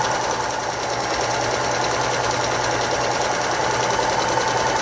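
Singer electric sewing machine running steadily at speed, sewing a zigzag stitch through stacked ribbon and lace: a rapid, even needle rattle with a steady tone over it.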